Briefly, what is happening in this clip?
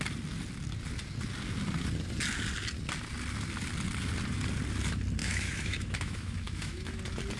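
Inline skate wheels rolling over brick paving, a loud steady rumble.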